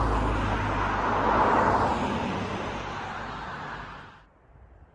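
Cars driving past on a main road, with tyre and engine noise loudest in the first two seconds and then fading. It cuts off suddenly about four and a half seconds in, leaving faint quiet background.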